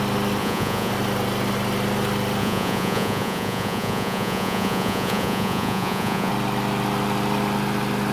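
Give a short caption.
Briggs & Stratton single-cylinder engine on a Craftsman walk-behind mower starting after being heavily overprimed. A few faint knocks come first.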